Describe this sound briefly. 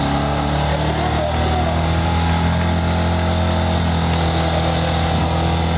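Square-body Chevrolet C10 pickup doing a burnout: the engine is revved hard and held at high rpm, its pitch stepping up and down as the rear tyres spin on the pavement.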